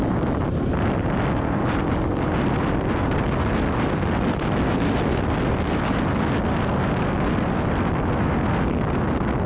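Heavy wind buffeting on the microphone over the steady drone of a KTM 690 Enduro's single-cylinder engine running at riding speed.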